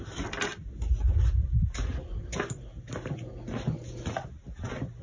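Handling and movement noise: scattered light clicks, knocks and rustles, with a few dull low thumps about half a second in, as someone moves about and picks up gear. A faint steady hum sits under the second half.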